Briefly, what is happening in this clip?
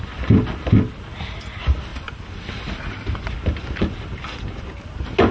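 Hands patting and slapping flatbread dough on a metal tray: a series of irregular soft slaps.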